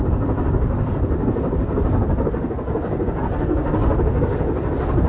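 Strong wind buffeting the microphone as a steady low rumble, over the exhaust of the steam locomotive LMS Royal Scot 46115 Scots Guardsman, a three-cylinder 4-6-0, working a thirteen-coach train.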